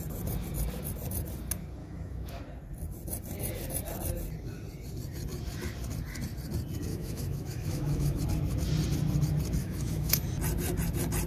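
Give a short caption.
Angle grinder with a flap disc running steadily with a whine, grinding a steel plier.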